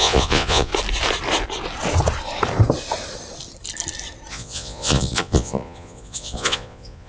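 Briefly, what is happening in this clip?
A small common snook flopping and slapping on a boat's deck.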